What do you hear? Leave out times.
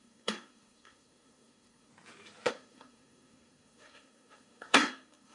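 Plastic cat treat puzzle toy clacking as a cat bats and noses at it: a series of sharp, irregularly spaced knocks.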